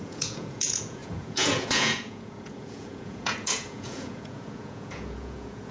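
Scissors prying open the small plastic battery cover of an LED armband, then the scissors and the round cover set down on a wooden tabletop. There are a handful of short clicks and scrapes, the loudest about a second in and a last one about three seconds in.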